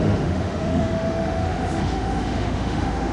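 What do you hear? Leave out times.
Circumvesuviana electric commuter train heard from inside the carriage while running: a steady low rumble of the wheels and running gear, with a thin whine that slowly rises in pitch and a few faint clicks.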